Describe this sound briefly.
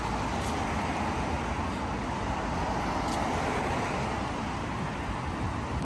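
City street traffic: a steady rumble of road vehicles.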